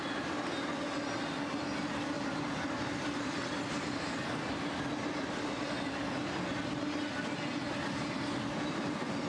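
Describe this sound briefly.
Double-stack intermodal freight cars rolling past at speed: a steady, loud rumble of steel wheels on rail with a steady hum and occasional clicks.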